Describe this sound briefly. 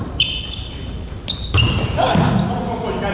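A volleyball being struck by hands and arms during a rally on an indoor court.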